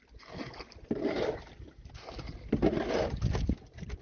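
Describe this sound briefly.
Water being bailed out of the bottom of a small boat with a plastic bowl.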